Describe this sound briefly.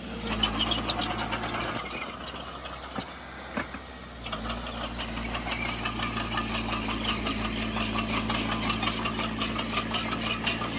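Heavy diesel engine of earth-moving machinery running loud and steady.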